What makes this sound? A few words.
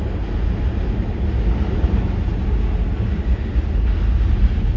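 subway train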